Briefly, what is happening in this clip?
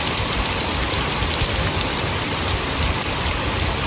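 Heavy rain falling steadily, with scattered louder drop hits.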